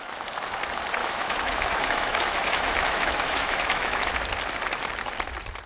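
Audience applauding: a dense patter of many hands clapping that swells over the first couple of seconds and dies away near the end.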